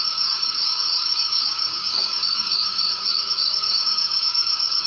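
Crickets chirping steadily in a continuous high, pulsing trill as night-time ambience.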